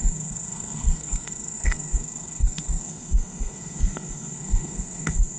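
Insects buzzing steadily at a high pitch, with irregular soft thumps and a few sharp clicks from handling as a hook is worked out of a channel catfish's mouth.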